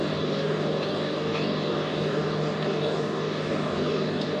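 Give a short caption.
A steady electrical hum made of several fixed tones, with a few faint light ticks.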